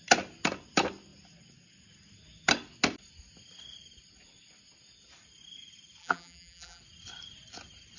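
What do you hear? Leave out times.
Crickets and other insects chirping steadily, with short repeated chirps at one pitch, while sharp knocks and clicks come now and then.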